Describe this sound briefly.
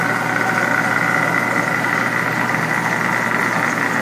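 Steady hum and running-water noise of a reef aquarium's pumps and circulation, with a faint constant whine above it.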